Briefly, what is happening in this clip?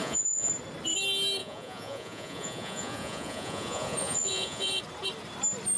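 Vehicle horn tooting over street noise and voices.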